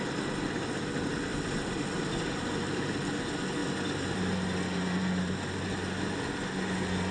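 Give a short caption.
Kubota rice combine harvester's diesel engine running steadily under load while it cuts and threshes rice, with a thin steady whine above the low engine note.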